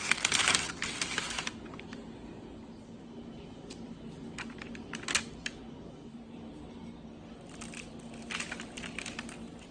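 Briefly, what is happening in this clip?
Parchment paper crinkling and rustling as it is handled under chocolate-dipped strawberries, in two bursts.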